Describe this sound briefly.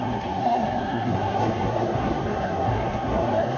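JR East 209 series electric train's MT68 traction motors whining, several tones sliding slowly down in pitch over rumbling wheels on the rails.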